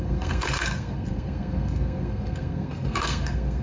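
Hard fishing lures being set into the plastic compartments of a tackle box tray: two short clacks of plastic on plastic, the first just under a second in and the louder, the second about three seconds in.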